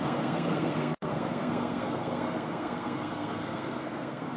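Helicopter flying past, its rotor and engines making a steady low drone with rushing noise. The sound cuts out for an instant about a second in.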